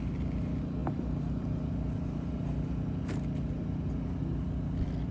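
Steady low drone of a running engine, with a couple of light clicks about a second in and just past three seconds.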